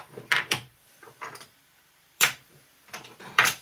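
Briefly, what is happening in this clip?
Casino chips clacking as they are handled in a craps table's chip rack.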